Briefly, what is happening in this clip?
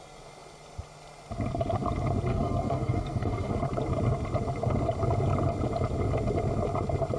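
Scuba diver breathing underwater through a regulator: short hissing inhalations alternating with bubbling exhalations.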